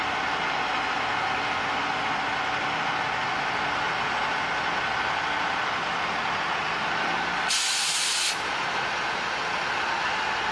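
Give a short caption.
Caterpillar 3208 V8 diesel running with its PTO-driven hydraulic pump whining steadily as the Prentice crane boom is retracted and lowered.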